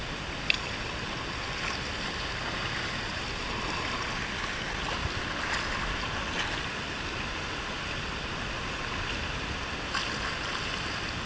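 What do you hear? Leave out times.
River water rushing and gurgling past an inflatable kayak riding a current, with a few short sharp ticks.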